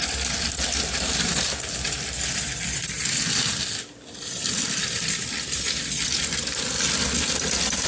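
A Lego locomotive and tender rolling along plastic Lego track as they are pushed by hand: a faint, steady rattle of plastic wheels with many small clicks, breaking off briefly about halfway through.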